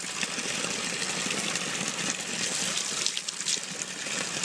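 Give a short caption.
A steady gush of water pouring from a pipe spout and splashing onto the wet ground below.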